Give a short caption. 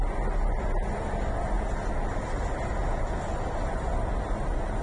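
Steady running noise of an MTR East Rail line R-Train, heard inside the passenger car: a loud, even rumble and roar of wheels on rail and motors as it runs at speed through a tunnel.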